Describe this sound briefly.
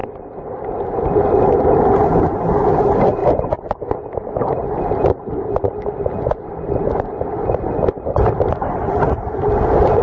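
Muffled water noise picked up by a camera held underwater in shallow water.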